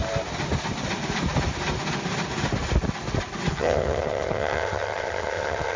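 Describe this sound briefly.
Steam tank locomotive No. 3016 working past with its exhaust beating.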